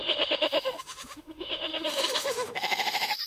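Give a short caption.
Domestic goats bleating.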